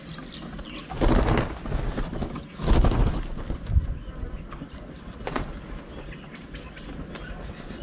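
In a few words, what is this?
bird wings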